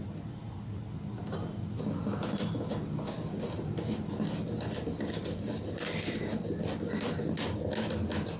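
Light, irregular clicks and scraping as an 8-inch woofer's frame is shifted by hand on a cloth-covered plywood box, lined up with its screw holes. The handling noise grows busier from about two seconds in.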